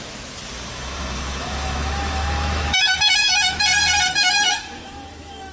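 A passing vehicle's horn blows twice in quick succession for about two seconds, starting about two and a half seconds in, over a steady rush of falling water. The tone of the approaching vehicle drops in pitch as it goes by near the end.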